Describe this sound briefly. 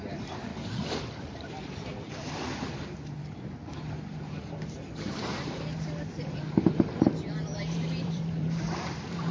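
A motorboat engine humming steadily out on the water.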